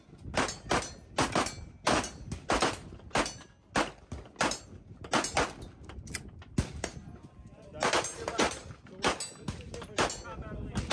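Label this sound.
pistol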